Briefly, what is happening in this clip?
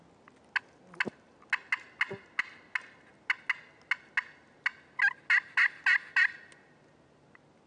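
A turkey pot call worked with a striker, making series of hen yelps.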